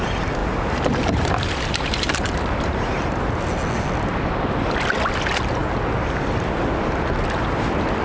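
Strong wind buffeting the microphone over choppy sea sloshing around a kayak, with a couple of brief louder splashes about a second in and again about five seconds in.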